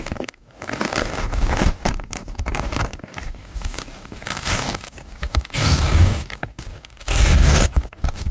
Handling and opening a large brown paper padded envelope from Amazon. Ripping the package open after handling it. Pulling out the items inside. Rustling items around. Setting items down on a desk. Crumpling the envelope.
Recorded in my studio on a Neumann TLM 103 microphone.
amazon, craft-paper, envelope, foley, handle, mailer, opening-package, packaging, paper, perforation, rip, rustle, shake, shipment, shipping-material, squish, tap, tape